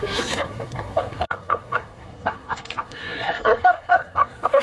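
People laughing and giggling in short, quick bursts, louder toward the end.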